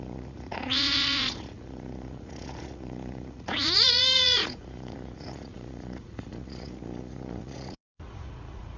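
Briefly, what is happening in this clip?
Kittens meowing.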